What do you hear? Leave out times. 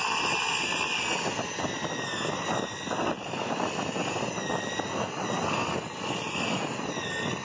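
Air-driven disc sander with 60-grit sanding paper running against a wooden boat hull.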